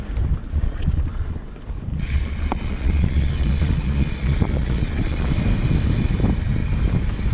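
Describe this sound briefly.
Santa Cruz Megatower full-suspension mountain bike descending a dirt trail at speed: a steady rumble of tyres over the ground with many small rattles from the bike, and wind buffeting the microphone.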